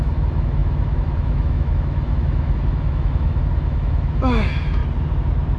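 Steady low rumble of an idling diesel truck engine, with a thin steady hum above it. About four and a half seconds in, a man lets out a short sigh that falls in pitch.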